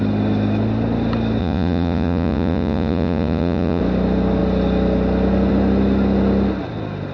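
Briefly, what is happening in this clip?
1997 Lexus LX450's 4.5-litre straight-six engine pulling steadily at low revs in a slow off-road crawl, with a steady hum.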